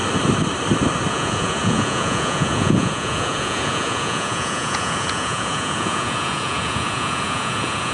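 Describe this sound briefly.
Steady white-noise hiss played through a smartphone's speaker by a ghost-box (spirit radio) app.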